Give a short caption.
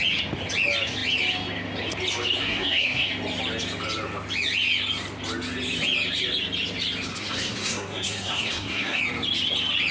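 Many small birds chirping and squawking continuously in a busy, overlapping chatter, over a steady low hum.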